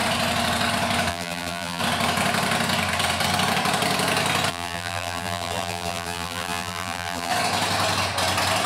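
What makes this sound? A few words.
motorcycle engine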